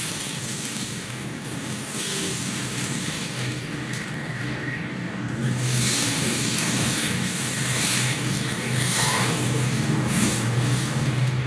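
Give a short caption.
Black cumin (nigella) seeds pouring out of a glass jar onto a plate.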